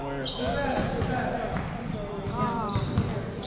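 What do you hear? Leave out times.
Basketball bouncing on a hardwood gym floor, with players' voices calling out, echoing around a large hall.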